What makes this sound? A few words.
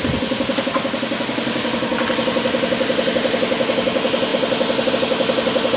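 engine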